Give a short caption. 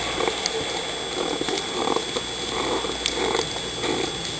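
Underwater ambience heard through a dive camera's housing: a steady muffled rushing with scattered faint clicks.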